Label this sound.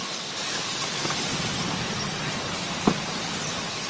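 bird flock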